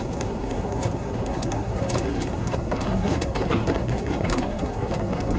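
Light, scattered metallic clinks from horse harness and bridle fittings being handled, over a steady outdoor background hiss.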